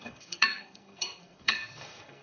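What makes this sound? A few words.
cutlery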